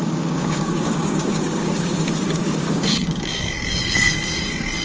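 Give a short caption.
Sportfishing boat's twin outboard motors running steadily at low speed with water rushing along the hull.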